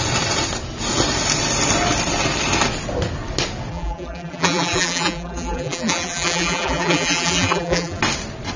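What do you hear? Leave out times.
Electric arc from an ARC 200 welding machine crackling and sizzling as it cuts metal.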